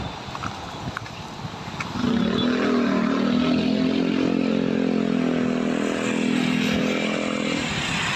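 A motor vehicle passing on the road: its engine drone comes in suddenly about one and a half seconds in, holds steady and loud, then fades near the end.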